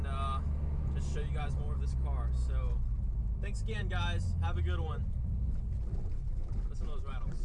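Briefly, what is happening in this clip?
BMW E46 M3's S54 straight-six, with catless headers and an aftermarket muffler, heard from inside the cabin accelerating hard through the six-speed manual.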